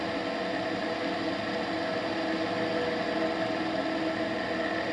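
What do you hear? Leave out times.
Tetras ultralight aircraft's engine and propeller running steadily in cruise flight, with airflow rushing past.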